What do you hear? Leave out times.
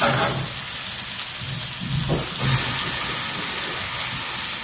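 Steaks frying in melting butter in a cast iron skillet, a steady high sizzle. A few sharp clicks break it.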